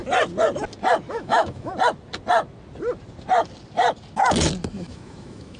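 Small dogs barking in a quick run of short, high yips, about three a second, that stop about four and a half seconds in, just after a brief noisy burst.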